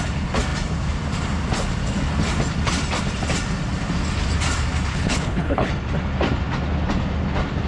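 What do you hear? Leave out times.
Passenger coach of a moving train running along the track: a steady rumble with frequent clicks and clacks of the wheels over the rails, heard with the microphone held out of the coach's side.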